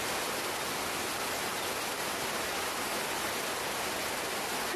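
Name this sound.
knock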